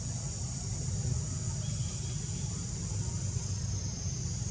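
Steady, high-pitched buzzing of an insect chorus over a low, steady rumble.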